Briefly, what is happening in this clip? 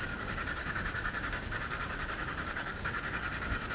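Steady hiss of radio static from a small handheld radio, sounding thin and narrow.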